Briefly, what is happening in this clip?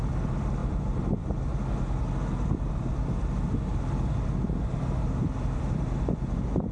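Steady engine and road noise heard from inside a moving JAC truck's cab, heavy in the low end, with scattered short knocks and rattles.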